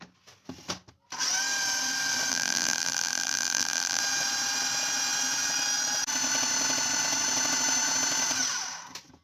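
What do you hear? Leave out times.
Plastic clicks and knocks as the lid goes onto a Kenwood food processor bowl.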